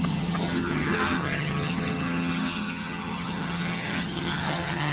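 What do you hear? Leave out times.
Several motocross bike engines revving up and down as they race round the track, pitches rising and falling over one another throughout.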